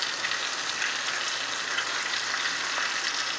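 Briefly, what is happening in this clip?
Flour-dredged slices of venison heart sizzling and crackling steadily in bacon grease in a frying pan over medium-high heat.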